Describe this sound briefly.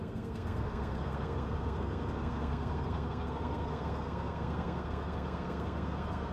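Leyland Atlantean double-decker bus's rear-mounted diesel engine, heard from the back seat above it, running steadily under way.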